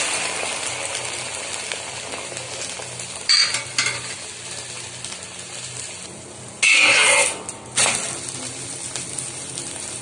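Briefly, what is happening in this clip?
Omelette frying in a hot pan, sizzling steadily, with a utensil clanking and scraping against the pan several times.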